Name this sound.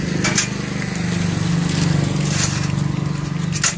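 engine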